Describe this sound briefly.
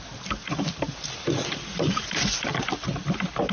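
Small canoe paddled along a narrow, overgrown stream: irregular small splashes, drips and knocks.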